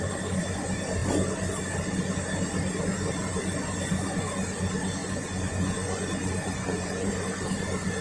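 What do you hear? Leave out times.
A steady low hum and whir of a running machine, unchanging throughout.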